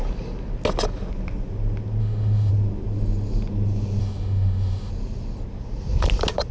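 Low rumble of traffic on a road bridge, with a steady low drone from about one and a half to four and a half seconds in as a vehicle crosses. A sharp knock about half a second in and a few more near the end.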